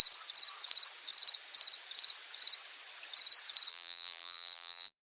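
A cricket chirping in an even rhythm, about two and a half high-pitched chirps a second, each chirp a quick trill of a few pulses, with a brief pause about two and a half seconds in. It cuts off abruptly near the end.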